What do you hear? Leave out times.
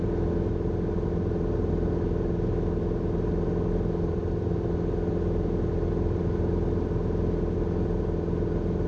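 Grumman Tiger's four-cylinder Lycoming O-360 engine and propeller droning steadily at power in flight, heard inside the cabin.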